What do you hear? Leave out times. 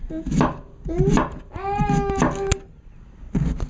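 Chef's knife slicing raw Jerusalem artichoke tubers on a wooden cutting board: about ten sharp, irregularly spaced cuts striking the board.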